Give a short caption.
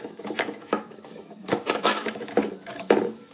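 Steel F-clamps being unscrewed and pulled off a glue-up.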